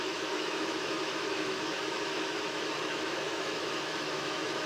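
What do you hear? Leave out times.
Electric blender running steadily, blending pineapple chunks and ginger with a little water into juice.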